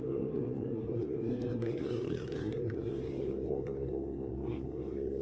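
A boat motor running steadily with an even hum, its pitch rising a little right at the end. A couple of short scraping noises come over it about one and a half and two and a half seconds in.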